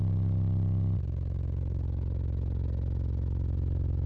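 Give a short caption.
Four 15-inch Sundown Audio X v2 car subwoofers playing a bass demo at very high level.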